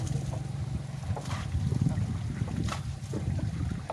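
Water thrown by hand from a bucket splashing against a tractor's front tyre and body, a few separate splashes about 1.3 and 3 seconds in, over a low steady drone.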